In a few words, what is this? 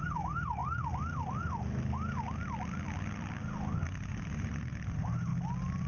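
siren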